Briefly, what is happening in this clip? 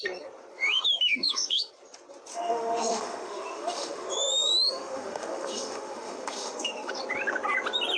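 Oriental magpie-robin (kacer) singing: a rapid, varied stream of loud whistles and chattering notes. It starts with a few separate phrases and a short pause.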